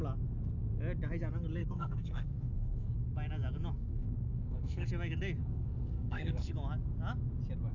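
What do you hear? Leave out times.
Steady low rumble of a moving vehicle heard from inside, with people talking over it.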